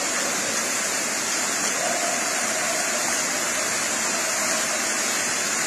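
Steady rushing of floodwater running through a flooded warehouse: an even, unbroken hiss of moving water.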